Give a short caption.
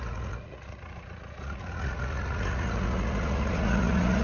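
JCB 3DX backhoe loader's diesel engine working under load as the front bucket scoops and lifts broken bricks and earth.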